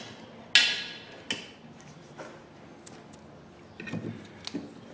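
Metal tools and small screws being handled: a sharp metallic clank with a short ring about a second in, then scattered light clicks and ticks, with a cluster of clicks near the end as a hand impact driver bit is set into a brake rotor retaining screw.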